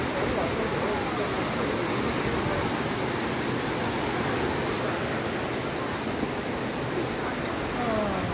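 Steady rushing of a small waterfall (Shenglong Falls) pouring over rocks into a pool, with faint talk from people nearby.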